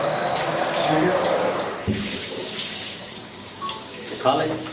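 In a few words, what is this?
shower spray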